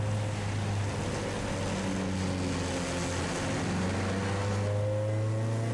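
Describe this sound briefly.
Dodge Neon race car's four-cylinder engine heard from inside the cabin, pulling hard.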